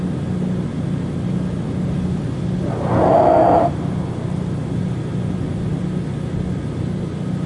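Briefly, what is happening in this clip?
Nitrogen gas venting from a SpaceX Super Heavy booster during a cryogenic proof test.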